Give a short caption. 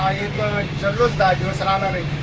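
A man speaking steadily, over a continuous low hum in the background.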